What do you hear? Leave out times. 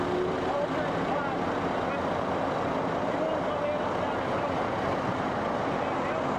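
John Deere 750C crawler dozer on the move: its diesel engine runs steadily under the clank of its steel tracks.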